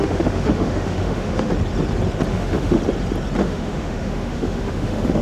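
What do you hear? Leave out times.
Land Rover Defenders driving slowly along a wet gravel track: engines running, tyres crunching and clicking over stones, with wind on the microphone.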